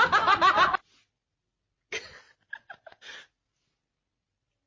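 A person laughing in quick, high-pitched giggles for about a second, cut off abruptly. A few faint short sounds follow.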